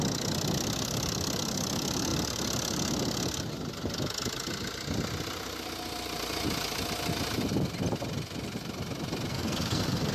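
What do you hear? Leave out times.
Diesel farm tractor engines running while a front loader tips manure into a trailer.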